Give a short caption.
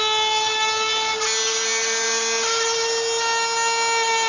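Drill press running, boring holes in a wooden board with a Forstner bit.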